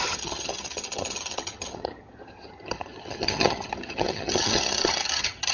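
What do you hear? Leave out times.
Trials bike's freewheel hub clicking as the bike rolls, with knocks of the tyres striking and landing on wooden pallets.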